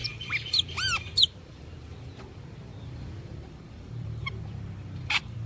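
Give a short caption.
Asian glossy starling singing.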